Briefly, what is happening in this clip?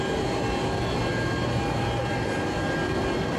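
Stationary Thalys high-speed train's power car running its cooling fans and auxiliary equipment: a steady whine and hum with several held tones.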